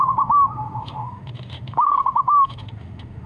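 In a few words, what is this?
zebra dove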